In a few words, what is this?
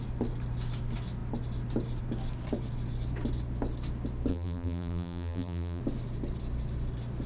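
writing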